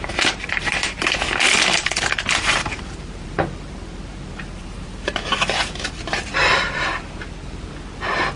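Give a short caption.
Hands handling food packaging at a counter: plastic wrapping crinkles and rustles in spells as a brownie is unwrapped and a yogurt tub is opened, with scattered light clicks and taps.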